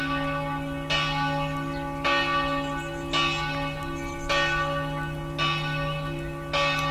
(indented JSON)
{
  "title": "Trsat, Gradina, Zvono",
  "date": "2008-05-12 19:00:00",
  "description": "Bell ringing @ Trsat (Rijeka, HR).",
  "latitude": "45.33",
  "longitude": "14.46",
  "altitude": "129",
  "timezone": "Europe/Zagreb"
}